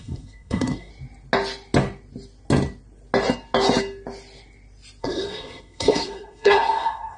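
Wooden spatula knocking and scraping on a non-stick wok as the cooked filling is scraped out into a bowl. It comes as a string of separate knocks, several leaving a short ring, with the loudest about six and a half seconds in.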